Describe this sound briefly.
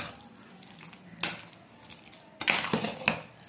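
Metal spoon stirring a thick, wet rice-and-lentil mash in an aluminium pressure cooker.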